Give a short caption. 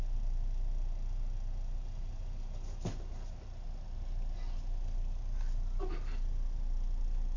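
A steady low rumble.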